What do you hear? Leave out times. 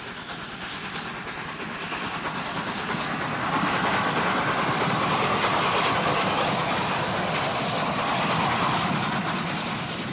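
LNER A4 Pacific steam locomotive and its coaches passing at speed, with a quick clatter of wheels over rail joints.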